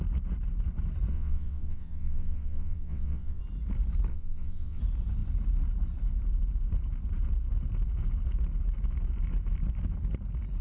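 Onboard sound of a small electric Power Racing Series car driving at speed: a steady low rumble of body and wheel vibration with many small rattles, mixed with wind buffeting the camera's microphone.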